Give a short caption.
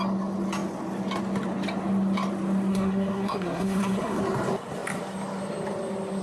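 Mountain coaster cart running along its steel rail, with a steady low hum and rapid, irregular clicking and rattling from the wheels and track.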